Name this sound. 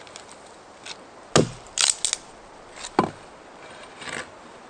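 axe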